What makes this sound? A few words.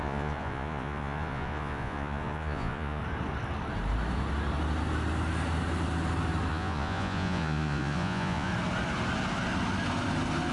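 ambulance siren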